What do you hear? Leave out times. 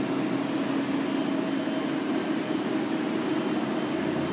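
OKK MHA 600 copy milling machine running, a steady mechanical hum with a constant high-pitched whine over it.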